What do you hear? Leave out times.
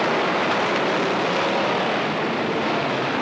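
A pack of race cars running laps together, many engines at once with their pitches rising and falling as the cars come round and pass.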